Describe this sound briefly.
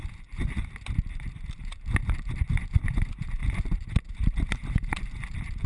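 Running footsteps over dry grass and ground, with the body-worn camera jostling and rubbing as it bounces: an irregular, steady clatter of footfalls and handling noise.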